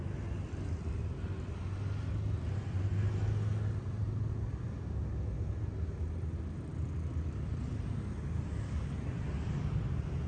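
Steady street traffic noise: a low rumble of cars and motor scooters running along the road.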